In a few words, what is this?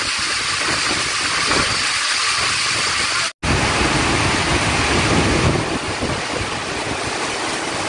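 rain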